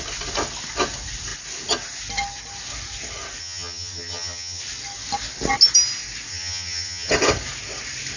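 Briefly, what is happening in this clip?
Metal-on-metal clicking and scraping from a T-handle wrench and fingers turning the adjuster nut on a Honda motorbike's rear drum-brake rod.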